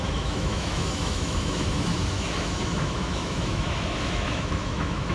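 Kawasaki R160B subway train with Siemens propulsion running along the track, heard from inside the car: a steady low rumble of wheels on rail and running gear.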